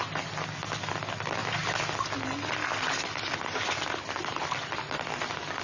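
Shallow muddy water splashing and dripping in many small, irregular ticks as hands and feet move through it, over a faint low hum.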